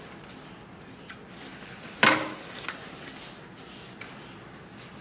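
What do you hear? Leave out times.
Scattered clicks and knocks as a cylinder-bed walking-foot sewing machine and its workpiece are handled between seams, with the machine stopped.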